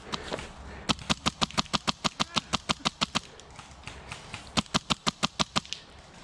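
Airsoft rifles firing in rapid bursts: sharp, evenly spaced cracks at about seven a second, in several bursts with short pauses between them.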